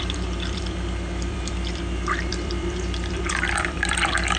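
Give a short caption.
Brewed coffee poured from a glass carafe into a porcelain cup of milk.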